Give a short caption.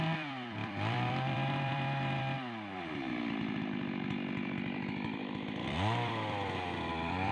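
Two-stroke chainsaw felling a standing tree, cutting into the base of the trunk.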